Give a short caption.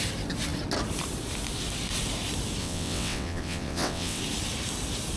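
Chow mein stir-frying in a wok over a gas burner: a steady sizzle and hiss, with a metal spatula scraping and clanking against the wok several times.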